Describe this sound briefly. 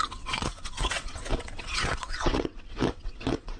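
Thin balloon ice being cracked apart by hand and crunched in the mouth, close to a clip-on microphone: a dense, continuous run of sharp cracks and crunches.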